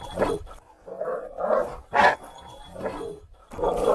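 Dogs and a wolf at play, giving short growls and barks in several irregular bursts, the loudest about two seconds in.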